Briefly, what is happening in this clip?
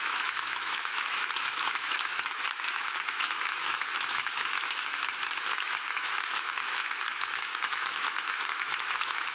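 Audience applauding.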